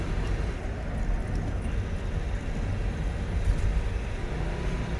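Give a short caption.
Steady engine drone and road rumble heard inside the cab of a moving camper van.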